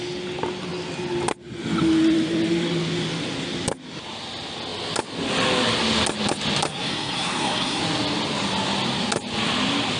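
Pneumatic nail gun firing a series of sharp shots as trim is nailed up overhead, with three shots in quick succession a little past halfway. A steady low background hum runs underneath.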